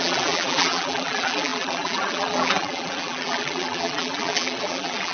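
Steady kitchen background hiss with a faint hum, and a few clinks and scrapes of a ceramic spoon against a ceramic bowl as a thick sauce is spooned in, the clearest about a half and two and a half seconds in.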